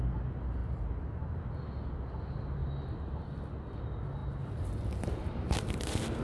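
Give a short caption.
City street traffic.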